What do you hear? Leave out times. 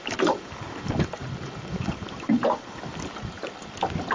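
Choppy lake water lapping and slapping against a small boat's hull in about six short, irregular splashes, over light wind on the microphone.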